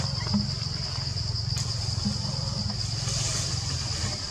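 Forest ambience: a steady, high-pitched insect drone over a constant low rumble, with a few faint clicks.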